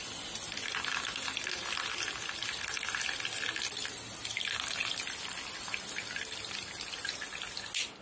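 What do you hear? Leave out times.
Small battery-powered DC water pump running with a steady high whine while water pours from a toy pipe's spout and splashes into small plastic pots.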